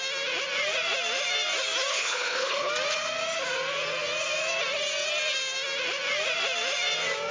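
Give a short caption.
Several 1/10-scale nitro RC touring cars' small glow engines whining at high revs, several at once. Their pitch rises and falls over and over as the cars accelerate and lift through the corners.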